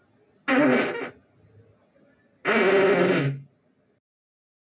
Sound effects > Other
Eighth fart of 2025